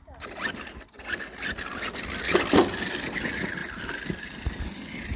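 Radio-controlled pickup truck's motor running as it drives over a dirt track: a whine rises in pitch, a loud rough scraping burst comes about halfway through, and then the whine holds steady.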